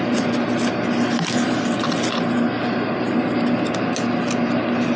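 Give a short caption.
Small stiff paper cards being handled and shuffled.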